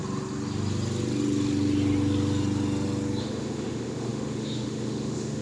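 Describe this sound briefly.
A motor running steadily in the background.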